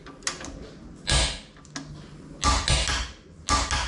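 A run of sharp, irregular clicks and knocks, hard parts and tools being handled during work on a motorcycle, with a loud knock about a second in and a quick cluster of clicks near the end.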